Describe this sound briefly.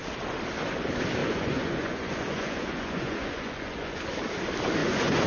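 Ocean surf.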